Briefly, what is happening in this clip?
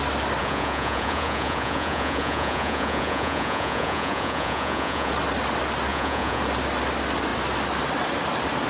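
Water of a rocky stream rushing and cascading over boulders, a steady even rush.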